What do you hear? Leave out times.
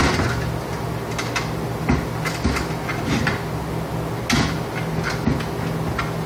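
Irregular clicks and knocks of a plastic fluorescent lamp holder and its wires being handled and pressed into a sheet-metal fixture channel, over a steady low hum.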